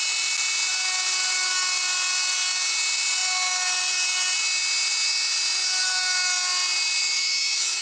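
Handheld plunge router running at speed, its bit cutting grooves into a fibreboard panel: a steady high-pitched whine over a dense cutting hiss. Near the end the sound eases a little as the router is lifted clear of the board.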